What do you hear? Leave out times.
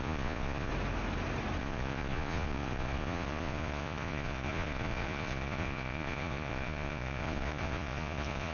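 Winch truck engine running steadily under load while its winch pulls a sunken boat ashore on a steel cable.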